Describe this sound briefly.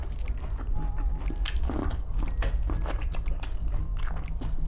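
Biting and chewing boiled corn on the cob close to a microphone: repeated crisp bites and chewing of the kernels. Faint short, wavering high whines come and go now and then.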